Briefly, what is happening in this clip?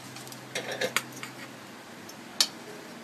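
A steel spoon clicking and tapping lightly against a ceramic plate of rice.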